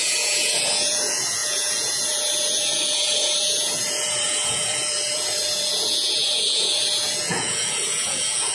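Corded upright vacuum cleaner running on artificial turf: a steady whine and hiss that swells and fades as it is pushed back and forth, with one short knock near the end.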